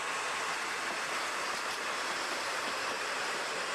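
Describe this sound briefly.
A diesel-hauled train of old passenger coaches running on the rails: a steady rumble with the clatter of wheels over rail joints.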